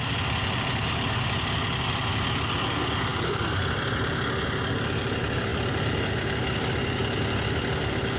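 Fire engine's diesel engine idling steadily.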